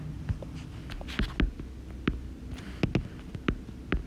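Stylus tapping on an iPad's glass screen: about eight sharp, irregularly spaced taps over quiet room tone.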